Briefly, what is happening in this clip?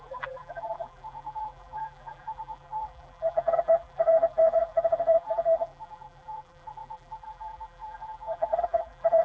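Morse code (CW) signals from an HF QRP SDR transceiver's loudspeaker on the 20-metre band: several stations keyed at different pitches over a steady band hiss.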